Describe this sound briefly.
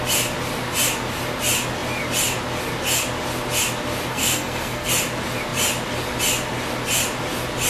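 Small hand pump inflating an exercise ball.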